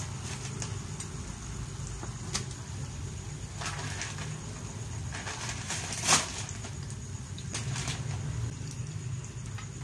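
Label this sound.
noodle packet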